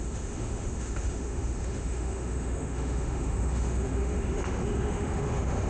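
Steady high-pitched insect drone, like crickets, with a low rumble underneath.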